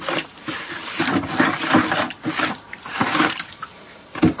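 Hand stirring a runny fire-clay slip in a plastic bucket: irregular sloshing and swishing of the watery clay. A few sharp knocks near the end.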